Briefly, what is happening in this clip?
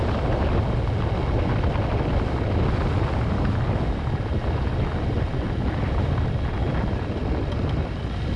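Steady rumble of a motorcycle riding at road speed, with wind rushing over the bike-mounted microphone mixed with engine and tyre noise.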